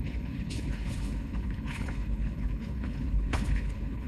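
Hands pressing peat moss down firmly around a cutting in a pot, giving a handful of short rustles and crackles, over a steady low rumble.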